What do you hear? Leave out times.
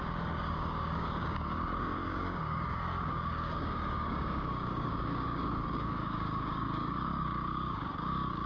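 Dirt bike engine running steadily under way on a trail ride, holding a fairly even pitch and level with no big revs or stops.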